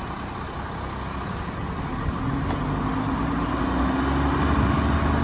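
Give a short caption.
Mack LE front-loader garbage truck's engine revving up to drive the hydraulic front forks as they lift a container up over the cab, with a steady hydraulic whine.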